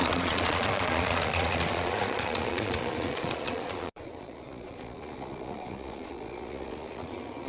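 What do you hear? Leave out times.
Model railway train running past close by, its wheels rumbling and clicking on the track.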